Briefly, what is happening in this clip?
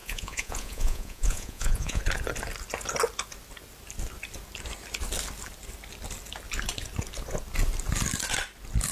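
A dog chewing and biting raw meat fed from the hand, close up: a quick, continuous run of wet chomps, snaps and crunches.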